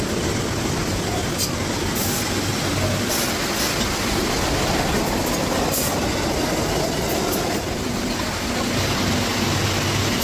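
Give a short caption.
New York City subway trains in an underground station.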